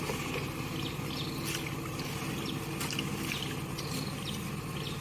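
A small engine running steadily at idle, a low even hum, with a few light clicks and rustles from a mesh fish trap being handled.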